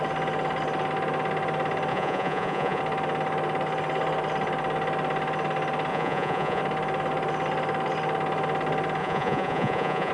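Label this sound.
mechanical hum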